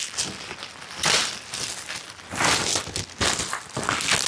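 Packaging being crinkled and rustled as a handbag is unwrapped from its box, in several short bursts: a sharp one about a second in and the loudest near the end.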